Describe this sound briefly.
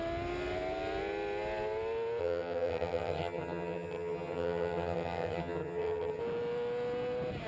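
Sport motorcycle engine running hard on a race track, heard from the onboard camera with wind noise.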